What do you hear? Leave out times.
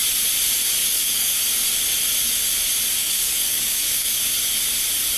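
Instant Pot electric pressure cooker venting steam through its pressure-release valve during a quick release: a steady, high hiss that eases very slightly over time.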